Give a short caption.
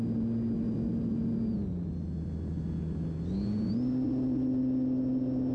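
Model aeroplane's motor and propeller running in flight, heard close behind the propeller with air rushing past.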